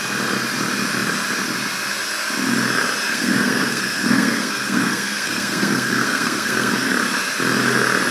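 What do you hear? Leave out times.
Electric hand mixer running steadily, its beaters churning thick cake batter in a bowl.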